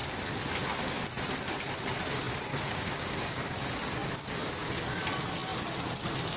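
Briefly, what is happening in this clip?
Heavy rain falling steadily on a wet street and pavement, an even hiss with drops hitting close by and water pouring off roof edges.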